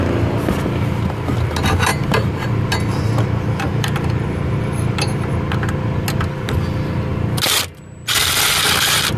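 Light, irregular clicking of a ratcheting driver turning a T27 Torx bit to back out the ignition switch's screws on a 2002 Ford F-150 steering column, over a steady low hum. About seven and a half seconds in there is a sharp knock, then a loud rushing noise to the end.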